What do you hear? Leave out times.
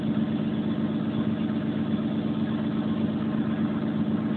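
Diesel engine of a Volvo 360 hydraulic excavator idling steadily, an even low hum with no change in speed.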